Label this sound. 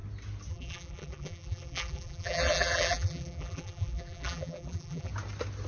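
water tap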